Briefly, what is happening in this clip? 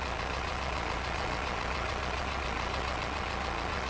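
A steady, unchanging low mechanical drone, like an idling engine.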